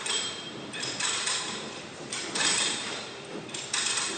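Knocks and crinkling scrapes from work on a Strv 103C's folding flotation screen, a handful of separate short bursts about a second apart.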